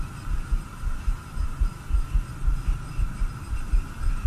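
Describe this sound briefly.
Wind buffeting an action camera's microphone: an irregular low rumble that rises and falls without a steady beat.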